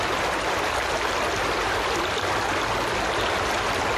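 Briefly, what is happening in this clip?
Creek water running in a steady, even rush.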